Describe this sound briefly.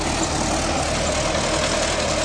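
Sonalika 750 tractor's diesel engine running steadily at low throttle while pulling a pipeline trench-digging machine through the soil.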